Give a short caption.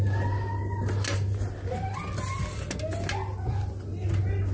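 Indistinct voices in the background over a steady low hum.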